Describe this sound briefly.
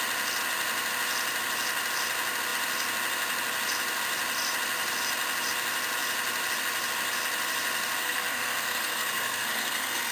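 Clausing metal lathe running steadily while its high-speed steel tool bit slowly faces a shoulder on a turned wooden pattern, fed by the compound and peeling off wood shavings.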